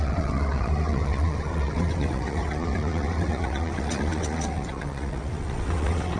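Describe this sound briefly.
Heavy diesel engines of dump trucks running steadily with a low drone while the trucks tip their beds to unload soil.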